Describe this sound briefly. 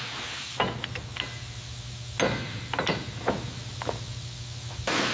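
Metalworking tool sounds.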